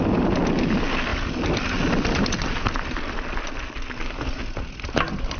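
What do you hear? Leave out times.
Mountain bike being ridden over a rough trail: continuous tyre noise with many small clatters and knocks from the bike over the ground, and a low rumble of wind on the microphone.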